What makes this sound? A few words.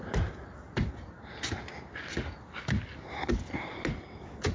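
footsteps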